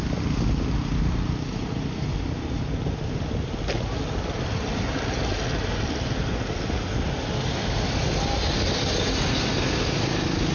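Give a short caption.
Motorbike-heavy street traffic heard while riding along: a steady low rumble of engines and road noise, with wind on the microphone.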